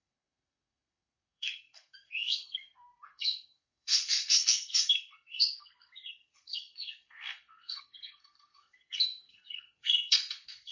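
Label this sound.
budgie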